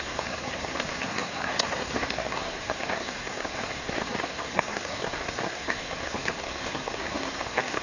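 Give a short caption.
Green curry simmering in a wok: a steady soft hiss with many small pops and crackles.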